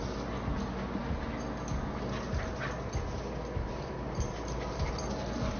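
A dog whimpering, over scuffling and light knocks.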